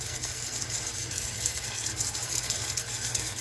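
New York strip loin steaks sizzling in an oiled nonstick frying pan on medium heat: a steady, dense crackle of spattering oil and juices. A low steady hum runs underneath.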